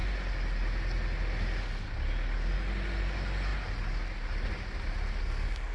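Mitsubishi 4x4 SUV driving along a dirt track, heard from inside the cabin: a steady low engine rumble under tyre and road noise.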